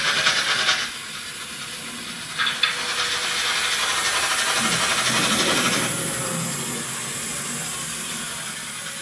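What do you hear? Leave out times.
Sound decoder of a Trix BR 96 Mallet model steam locomotive playing steam sounds through its small speaker.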